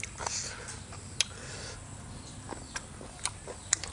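A person eating boiled sea snails close to the microphone: irregular sharp clicks and smacks of chewing, a few each second, over a steady low background hum.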